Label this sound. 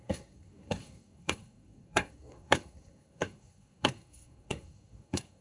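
footsteps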